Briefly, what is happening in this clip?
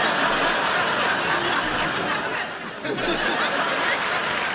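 Studio audience applauding.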